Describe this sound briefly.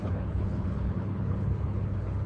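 Wind buffeting the microphone: a steady low rumble with a few faint clicks.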